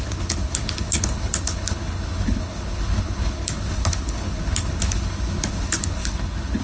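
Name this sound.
typing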